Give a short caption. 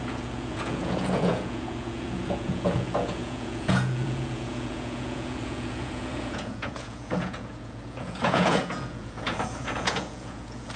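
John Deere tracked excavator's diesel engine running steadily.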